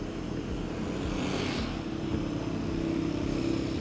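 Street traffic with a motorcycle engine running; its hum grows stronger through the second half, with a brief hiss about one and a half seconds in.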